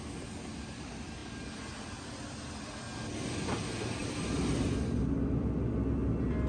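Steady rushing noise of a jet airliner and its surroundings during boarding, then, a little past halfway, the louder, deeper rumble of the jet in flight heard from the cabin.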